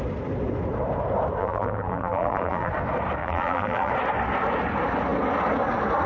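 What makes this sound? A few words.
jet aircraft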